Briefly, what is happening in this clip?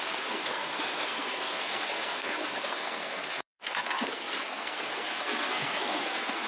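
Creek water flowing in a steady hiss.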